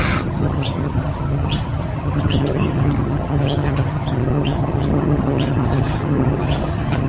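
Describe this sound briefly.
Small birds chirping in short, high calls, repeated irregularly throughout, over a low steady background rumble, with a few louder sharp clicks.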